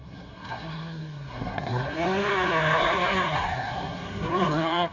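Race car engine revving, its pitch rising and falling repeatedly with the throttle. It grows louder about two seconds in as the car comes closer.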